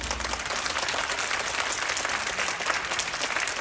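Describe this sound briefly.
Audience applauding in a hall.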